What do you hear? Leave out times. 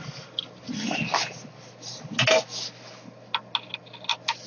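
Scattered sharp plastic clicks and taps as freshly 3D-printed handle parts on the printer's perforated build plate are handled and pried at.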